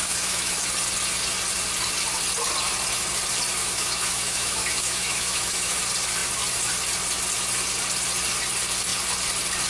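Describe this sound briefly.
Steady running-water trickle from a home aquarium setup, with a low steady hum underneath. A few faint, brief handling sounds stand out here and there.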